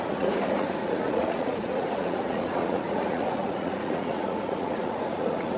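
Steady background din of a hawker food centre: an even rumbling noise with a faint, steady high whine. Two brief hisses come about half a second in and again past three seconds.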